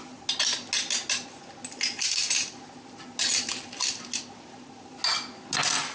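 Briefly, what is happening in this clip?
Metal garlic press clicking and clinking as it is squeezed and handled, in several short bursts of clatter with quiet gaps between.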